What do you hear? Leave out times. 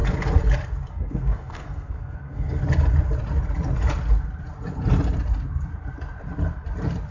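Car driving slowly over a rough, rutted dirt track, heard from inside the cabin: a heavy low rumble with knocks and rattles as the car jolts over bumps.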